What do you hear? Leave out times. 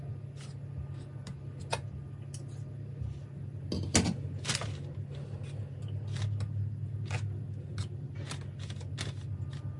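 Scattered light clicks and scrapes of a metal table knife on stainless-steel ring molds as mashed potato is smoothed flat.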